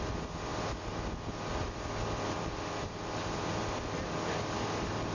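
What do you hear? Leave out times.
Tow boat's engine running steadily at towing speed, with water rushing past the hull and wind buffeting the microphone.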